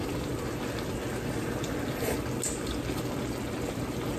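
Chicken, butternut squash and coconut milk stew boiling gently in an uncovered pan, a faint steady bubbling, with a single short click a little past halfway.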